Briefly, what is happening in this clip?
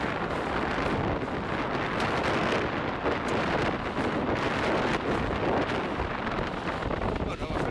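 Wind buffeting the microphone on a sailing boat under way, with water rushing along the hull.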